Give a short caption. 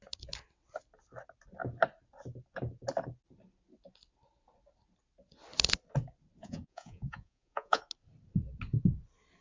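A new chainsaw bar and chain being handled and fitted onto a Stihl MS 261.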